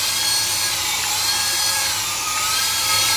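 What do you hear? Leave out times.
Small coaxial RC toy helicopter's tiny electric motors and twin rotors whining in flight, the pitch rising and falling over and over.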